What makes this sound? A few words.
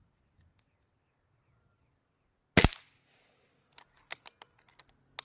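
air rifle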